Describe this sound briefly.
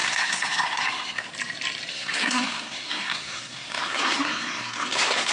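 Water poured from a plastic water bottle into a plastic sports bottle to mix a pre-workout drink.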